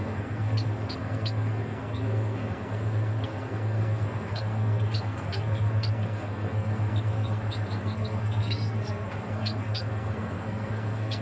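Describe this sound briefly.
Newly hatched chicken chicks peeping.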